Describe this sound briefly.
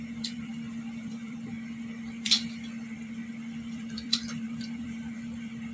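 A few short clicks and clinks of chopsticks and scallop shells being handled.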